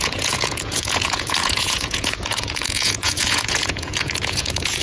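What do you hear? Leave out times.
A foil blind-bag packet being crinkled and torn open by hand.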